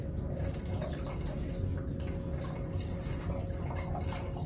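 Liquid trickling steadily from a urinary drainage bag's drain port into a clear plastic measuring container, as the bag is emptied.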